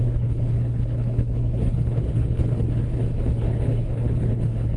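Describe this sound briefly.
Renault Clio's engine heard from inside the cabin while driving.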